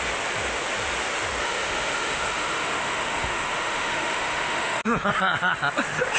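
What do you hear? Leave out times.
Steady rush of a shallow river flowing over stones.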